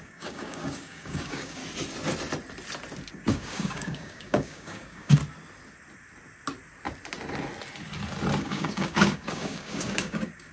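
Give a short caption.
Packaging being handled during an unboxing: scattered knocks and clicks.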